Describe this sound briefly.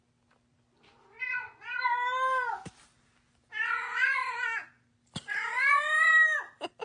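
A tabby house cat meowing loudly in a string of about five long, drawn-out yowls, the later ones louder.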